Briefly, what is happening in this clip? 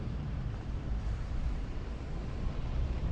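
Town street ambience: motor traffic running.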